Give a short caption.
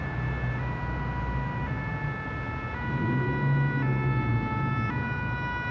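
Two-tone emergency-vehicle siren, alternating steadily between a high and a low note, over a low rumble of traffic or ambient noise.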